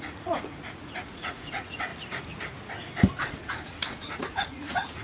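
Rapid, rhythmic panting at several breaths a second, with one dull thud about three seconds in and a sharp click a moment later.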